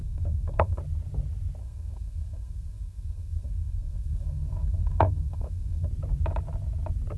Bluff View Trail Access, Glencoe, Missouri, USA - Bluff Safety Fence
There is access no more to the Bluff View Trail at this point heading west. An orange safety fence blocks the trail. Recording of contact mic attached to plastic fence and geophone attached to rebar fence post.
Missouri, United States, 17 September 2022